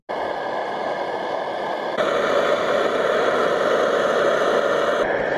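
Liquid-fuel backpacking stove burning under a pot, with a steady, loud hiss that shifts slightly in tone about one and a half seconds in and again about four and a half seconds in.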